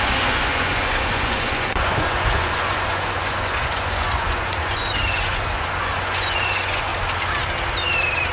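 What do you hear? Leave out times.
Case IH Quadtrac 600 tractor running steadily under load while ploughing, its engine a low, even hum.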